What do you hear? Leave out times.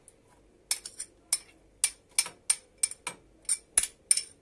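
Frozen butter pieces and a metal utensil clinking against a small stainless steel cezve as the butter is put into it. About fifteen sharp clinks come at uneven intervals.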